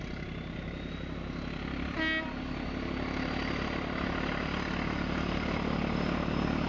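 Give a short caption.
Class 14 diesel-hydraulic locomotive D9551, with its Paxman Ventura engine working hard, approaching with a passenger train.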